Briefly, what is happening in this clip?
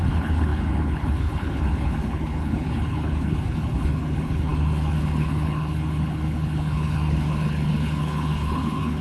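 Kubota DC35 rice combine harvester running steadily while cutting and threshing, a continuous low engine drone.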